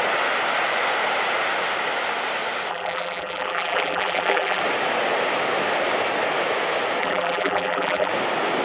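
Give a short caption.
Beach-break surf: waves breaking and whitewater washing toward shore, a steady rush.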